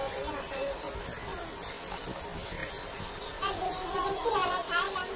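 Crickets trilling, a steady high-pitched chirring, with faint voices talking in the background near the start and again about three and a half seconds in.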